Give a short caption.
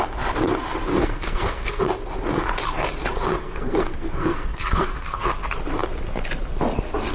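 A steady run of crisp crunches as crushed ice mixed with jelly pieces is bitten and chewed, mouthful after mouthful, with a metal spoon scraping into the ice now and then.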